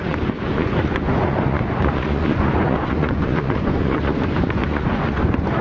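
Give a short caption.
Rushing wind buffeting the helmet camera's microphone in a steady, heavy roar as a tandem skydiver descends under an open parachute.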